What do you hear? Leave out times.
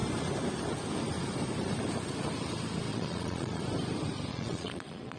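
Wind rushing over the microphone of a moving motor scooter, with the engine and road noise underneath.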